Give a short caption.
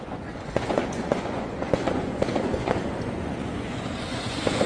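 Diwali flower-pot fireworks (chichubuddi, ground fountains) hissing as they spray sparks, with scattered sharp cracks and bursts of crackling.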